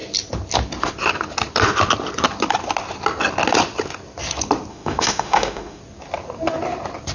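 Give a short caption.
A die-cast model car and its cardboard box being handled: a string of sharp clicks, taps and rustles.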